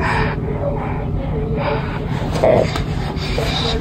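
Baby's soft breathing as she strains to climb onto a bed, with one short vocal sound of effort about two and a half seconds in.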